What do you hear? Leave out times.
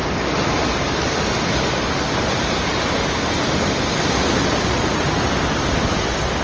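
Sea surf breaking on rocks and washing over a pebble shore, a steady rush of rough water.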